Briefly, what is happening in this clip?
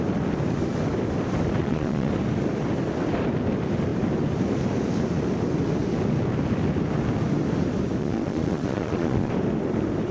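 Wind buffeting the microphone: a loud, steady, low rush of noise.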